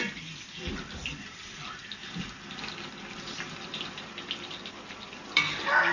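Eggplant slices frying in oil in a wok: a sizzle with a few light spatula scrapes against the pan, suddenly growing much louder near the end.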